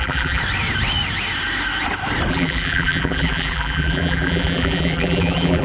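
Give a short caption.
Arrma Infraction 6s BLX RC truck at speed, heard from its onboard camera: the brushless motor's high whine swoops up and down in pitch as it slows and speeds up, ending in a long rising whine as it accelerates hard. Under it runs a steady rush of tyre and drivetrain noise.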